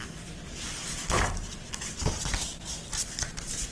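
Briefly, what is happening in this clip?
Paper and card rustling as gloved hands lift and turn postcards, photo prints and a booklet, in a string of short rustles.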